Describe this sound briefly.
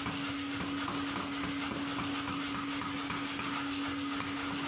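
Blacksmith's forge: rapid, continuous metal hammer blows over a steady machine hum.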